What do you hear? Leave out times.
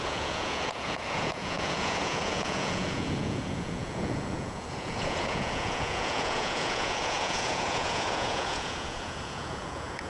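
Small Baltic Sea waves washing onto a sandy beach.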